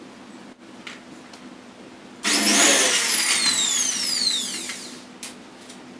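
A power drill runs for about two and a half seconds, starting suddenly about two seconds in, its whine falling steadily in pitch before it stops. Light handling clicks come before it.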